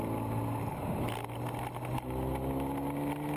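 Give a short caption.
Engine of the vehicle carrying the camera, heard over steady wind and road rush.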